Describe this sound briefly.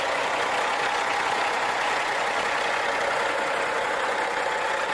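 Caterpillar diesel engine of a 1995 Ford L9000 truck tractor idling steadily with its hood open.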